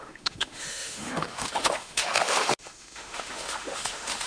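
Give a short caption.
Water splashing and sloshing as someone wades and moves about in a shallow muddy pond.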